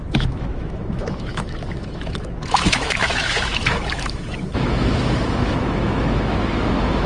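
Water splashing at the boat's side as a released bass is let go and kicks away, loudest for a couple of seconds near the middle. About four and a half seconds in it gives way to a steady run of boat engine hum with wind and water noise.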